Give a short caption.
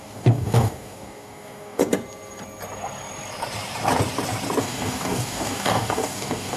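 A few clicks and knocks at the vat lid.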